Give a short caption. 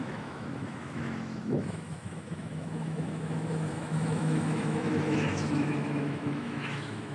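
Diesel buses and trucks passing close by, engine sound swelling and fading with each pass, with wind on the microphone.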